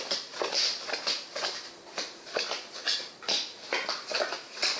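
Playing cards being dealt one at a time onto a cloth-covered table: an irregular series of soft snaps and flicks, about two to three a second, as each card leaves the deck and lands.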